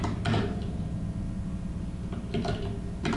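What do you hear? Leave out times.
Typing on a computer keyboard.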